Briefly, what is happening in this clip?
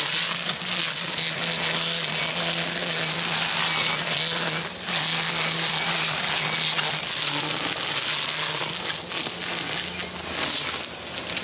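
Battery-powered string trimmer running steadily, its line cutting through tall, thick grass: a continuous hiss over a low, even motor hum.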